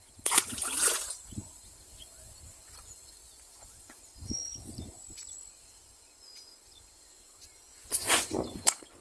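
A traíra released into shallow ditch water, with a short splash about half a second in. Rustling of bankside grass and handling noise follow near the end.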